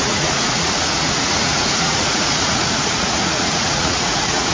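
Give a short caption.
Steady rushing of the Kravica waterfalls: many cascades of water pouring over travertine ledges into the lake, an even, unbroken roar.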